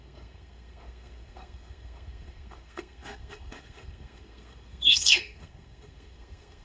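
Knife blade cutting through taped cardboard, a run of soft scrapes and clicks. About four and a half seconds in comes one short, high-pitched rising squeal from a baby monkey, the loudest sound.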